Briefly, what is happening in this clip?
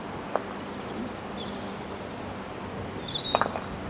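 Small birds chirping in short phrases, with a few sharp wooden knocks of croquet mallets striking balls.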